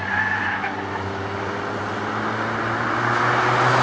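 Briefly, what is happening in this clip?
Engine of a small Smart race car pulling hard on a hill-climb course.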